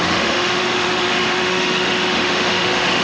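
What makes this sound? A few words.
tractor engine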